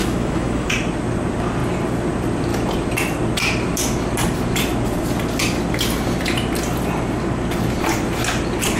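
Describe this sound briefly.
Close-miked chewing: soft, irregular mouth clicks and wet smacks as food is chewed.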